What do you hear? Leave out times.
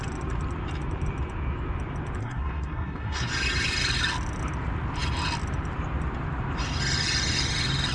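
A steady low rumble.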